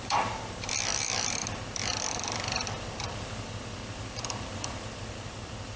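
Fishing gear being handled: a sharp click, then two rapid ratcheting rasps of about a second each, and two faint clicks near the end.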